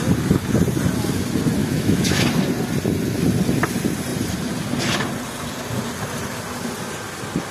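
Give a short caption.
Truck-mounted concrete pump and concrete mixer truck running during a foundation pour.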